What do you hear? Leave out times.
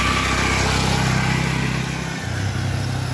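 A motor vehicle passes close by on the road.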